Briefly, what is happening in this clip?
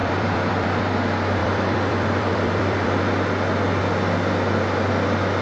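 Milk chiller's refrigeration compressor running during refrigerant charging: a steady low hum with an even rushing noise over it.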